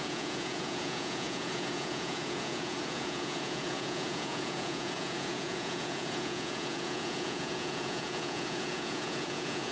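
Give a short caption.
B-17's Wright R-1820 Cyclone nine-cylinder radial engines idling steadily, propellers turning, at an even, unchanging level.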